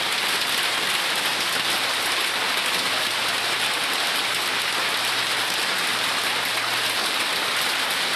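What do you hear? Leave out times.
Heavy rain and hailstones hitting a corrugated sheet roof, a dense, steady patter with no let-up.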